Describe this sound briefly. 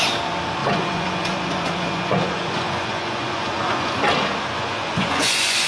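Cement terrazzo tile press machine running through its pressing cycle: a steady machine hum, scattered clanks and knocks, and several short hisses, each starting with a whistle that falls in pitch.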